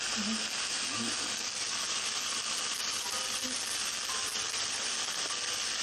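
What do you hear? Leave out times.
T-bone steak, cassava balls and yellow bell pepper strips sizzling on the hot plates of a contact grill: a steady frying hiss.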